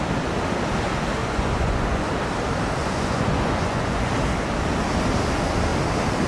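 Steady rushing noise of ocean surf breaking, an even wash with no distinct crashes.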